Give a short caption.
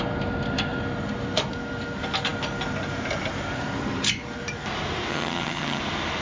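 John Deere S690 combine's diesel engine running steadily close by.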